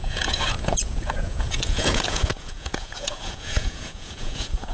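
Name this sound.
rustling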